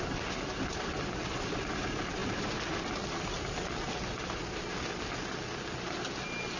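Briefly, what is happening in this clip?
Vehicle cabin noise on a rough dirt track: a steady engine drone and low rumble.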